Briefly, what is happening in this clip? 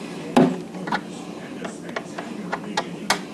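Irregular sharp clicks and taps of a hand screwdriver working the screws in a metal table bracket.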